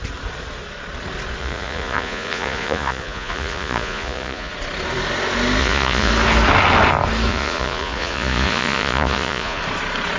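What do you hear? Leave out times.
Toyota RAV4 driving over a rough dirt trail: a steady low engine and tyre rumble with scattered short knocks and clatters.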